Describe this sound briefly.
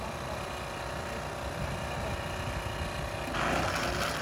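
A steady engine-like hum.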